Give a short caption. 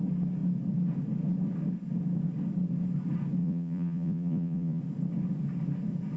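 Film projector running with a steady low drone.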